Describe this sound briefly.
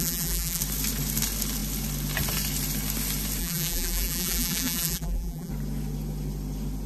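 Vegetable patties sizzling in oil on a flat nonstick pan, with a few short scrapes and taps as a spatula turns them over.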